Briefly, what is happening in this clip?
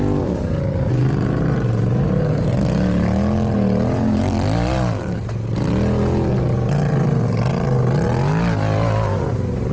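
Side-by-side UTV engine revving up and down over and over under throttle, crawling up rock ledges.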